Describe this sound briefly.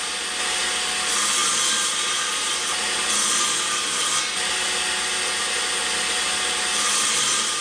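Benchtop table saw running, its blade set shallow to cut a row of kerf cuts across a 9mm plywood strip so it will bend.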